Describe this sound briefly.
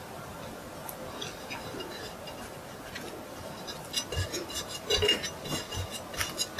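Metal offset spatula scraping and tapping as it smooths chocolate buttercream around a cake on a turntable.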